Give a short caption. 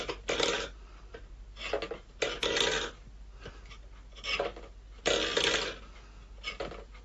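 Water splashing in short, irregular bursts.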